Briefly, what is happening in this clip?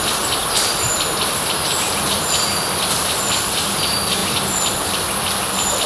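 Woodland ambience: a steady rushing noise.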